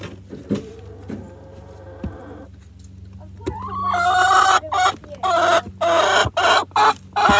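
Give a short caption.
Domestic hens clucking at close range.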